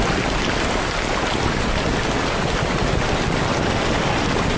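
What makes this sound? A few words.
rain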